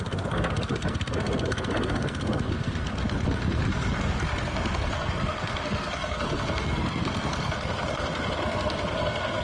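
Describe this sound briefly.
Single-cylinder diesel engines of two-wheel walking tractors running hard as they drag loaded rice trailers through deep mud, a steady chugging.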